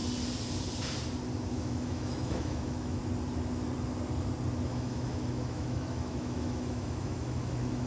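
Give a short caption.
Diesel train standing at the platform with its engine idling: a steady low hum with a held tone.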